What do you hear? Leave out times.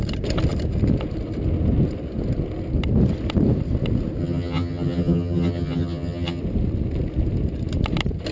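Norco Storm hardtail mountain bike on 26x2.5 Continental Mountain King tyres running fast down a dirt trail: a loud, continuous low rumble of tyres on dirt and rushing air, with frequent clicks and rattles as the bike goes over bumps.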